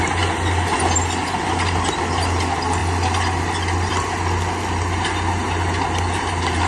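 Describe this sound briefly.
Bulldozer's diesel engine running steadily under load with a deep low throb, with scattered metallic clicks and knocks over it.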